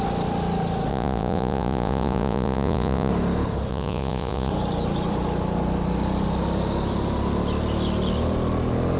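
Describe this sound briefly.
Indoor go-kart engine heard from onboard the kart, running continuously at racing speed, its pitch rising and falling gently as the driver lifts and accelerates through the corners.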